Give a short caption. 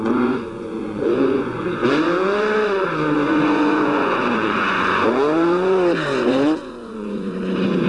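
Rally car engines revving hard at speed, their pitch repeatedly rising and falling as the drivers accelerate, change gear and lift off.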